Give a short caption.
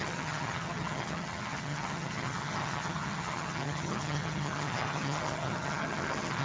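Junior sedan's small four-cylinder engine running and revving up and down as the car drives slowly on a wet dirt track, over a steady hiss of rain.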